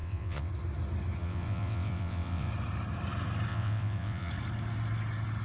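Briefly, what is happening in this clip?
Several CSX diesel-electric freight locomotives running as the train passes slowly, with a steady low engine drone.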